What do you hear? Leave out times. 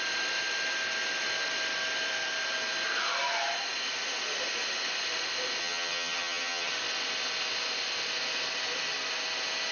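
Fadal 2016L vertical machining center running: a steady whirring hiss with a whine on top.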